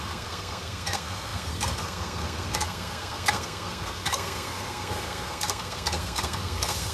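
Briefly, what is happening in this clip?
CNC marking machine fitted with a marker pen, plotting: a steady motor hum under a stream of sharp, irregular clicks from the moving pen head.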